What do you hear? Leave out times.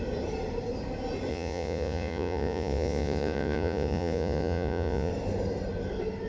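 Freight cars of a CSX manifest train rolling past a grade crossing: a steady rumble of steel wheels on rail.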